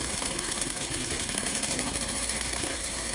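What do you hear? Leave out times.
Toro 1332 PowerShift snow blower's 13-horsepower single-cylinder engine running.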